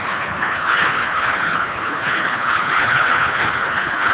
Parcul Cișmigiu - Attack of the crows
The crows awaken in the Cismigiu Gardens.
Recorded using a Tascam DR 22WL.